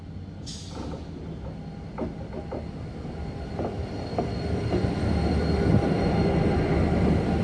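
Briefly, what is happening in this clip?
Pacific National 81 class diesel-electric locomotive leading a grain train.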